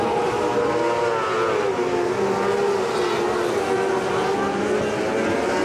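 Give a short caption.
Several Super 600 micro sprint cars' 600cc motorcycle engines running together as the pack laps a dirt oval. Their pitch wavers up and down continuously with the throttle.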